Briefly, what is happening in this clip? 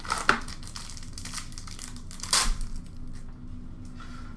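Upper Deck SP Game Used hockey card packaging being torn open and handled by hand: irregular crinkling and tearing of the box and wrapper, with scattered sharp rustles of cardboard and cards.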